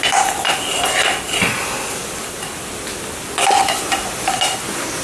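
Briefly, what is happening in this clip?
Metal painting spatula clinking in irregular clusters of light taps against the paint bottle, each tap with a short metallic ring.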